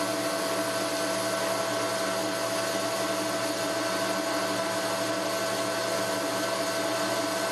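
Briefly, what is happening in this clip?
Metal lathe running with a boring bar cutting a counterbore in steel: a steady machine hum with several constant whining tones.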